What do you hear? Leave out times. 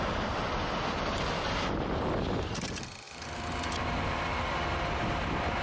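City road traffic passing.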